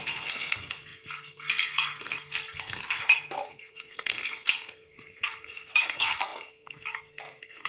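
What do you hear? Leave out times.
Two dogs eating dry kibble from stainless steel bowls: irregular crunching and clinking of pellets and muzzles against the metal, under a faint steady hum.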